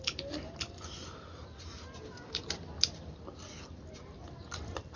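Wet mouth sounds of a man eating rice and chicken curry by hand: scattered sharp lip-smacks and chewing clicks, the loudest about three seconds in.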